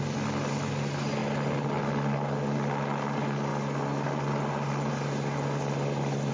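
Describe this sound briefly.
AgustaWestland A109 twin-turbine medical helicopter at takeoff power, with steady low rotor tones, a high turbine whine and heavy rotor noise as it lifts off and climbs.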